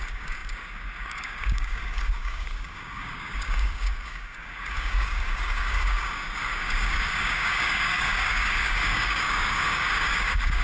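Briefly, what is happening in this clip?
Skis carving down a packed-snow piste: a hissing scrape of the edges that swells and fades from turn to turn, with wind rumbling on the microphone and a few sharp knocks as the skis hit bumps.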